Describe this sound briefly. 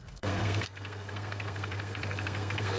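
Metal-turning lathe running with a steady motor hum while a tool cuts a small metal part held in its chuck.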